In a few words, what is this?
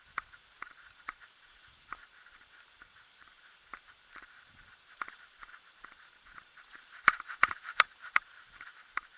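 footsteps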